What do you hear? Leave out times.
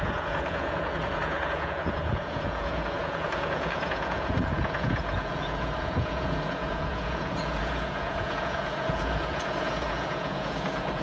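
John Deere 650J crawler dozer's diesel engine running steadily as it drags a big load of logs down a skid trail, with a few short clanks along the way.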